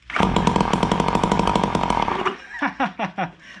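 Ryobi SS30 string trimmer's two-stroke engine, run without its muffler on a shot of premix poured into the cylinder, fires and runs in a rapid, loud bark for about two seconds, then dies out. It shows the freed piston has enough compression to run.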